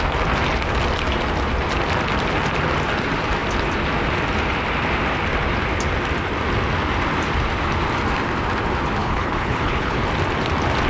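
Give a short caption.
Heavy rain falling steadily: a dense, even hiss of drops with many small individual drop hits throughout.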